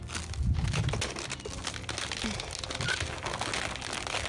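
Irregular crunching and crackling of a crust of sleet and ice underfoot.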